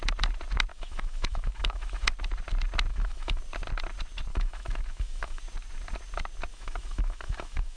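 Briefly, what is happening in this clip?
Wind buffeting the microphone of an action camera on a moving mountain bike as a low rumble. Over it.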